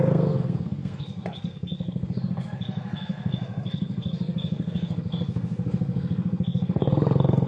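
A small engine, like a motorcycle's, running close by with a fast, even pulse, getting louder near the end. Short high chirps repeat about four times a second through most of it.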